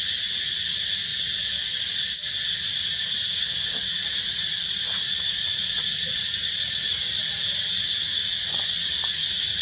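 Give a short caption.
Steady, high-pitched insect chorus droning without a break.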